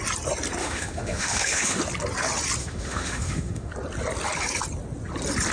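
Shallow seawater sloshing and trickling as someone wades through it, in irregular small splashes over a steady low rumble.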